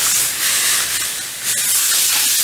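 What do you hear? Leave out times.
Hands rubbing and pressing paper down onto a Gelli plate, a dry hissing swish in repeated strokes with short pauses, to burnish the paper and lift the print from the plate.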